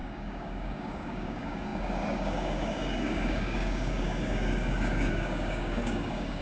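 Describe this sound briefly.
DB class 646 Stadler GTW 2/6 diesel multiple unit arriving and running past.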